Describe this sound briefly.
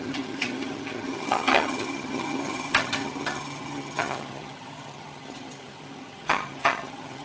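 Steel pry bars knocking and clanking against a Husqvarna 394XP chainsaw's crankcase, a dozen or so sharp metallic strikes at irregular intervals, as the case halves are forced apart. A steady hum runs underneath.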